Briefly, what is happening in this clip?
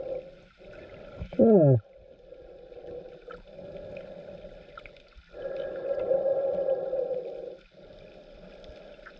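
Muffled underwater sound picked up by a submerged camera in shallow sea water.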